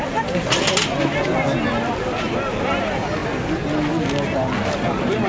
Xanthi, Greece - Crowded Bazaar Ambience
crowded bazaar ambience recorded in Xanthi, Greece on a Saturday morning. The bazaar takes place in the centre of the city each Saturday and it is renowned for its oriental character and the diversity of merchandise on display filled with colours, sounds and life.